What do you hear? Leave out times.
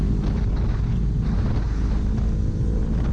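A motorcycle engine running steadily at cruising speed, heard under heavy wind noise on the camera microphone while riding.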